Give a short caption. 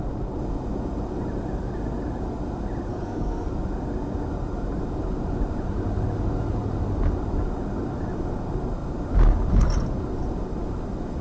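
Road and engine noise of a moving vehicle heard from inside the cabin: a steady low rumble with an engine hum that shifts in pitch now and then.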